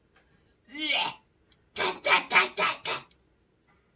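A woman imitating retching with her voice, for a mouse vomiting up dirty water. There is one gagging sound about a second in, then a quick run of five harsh retches.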